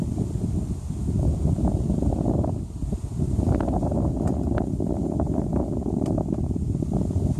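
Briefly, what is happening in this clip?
Wind buffeting the microphone in a steady low rumble, with scattered sharp clicks and knocks from a metal hive tool prying at the wooden frames of a beehive super.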